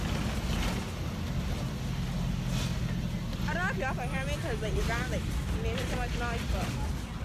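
Steady low rumble of a city bus's engine and running gear, heard from inside the passenger cabin, with a few brief clicks in the first half.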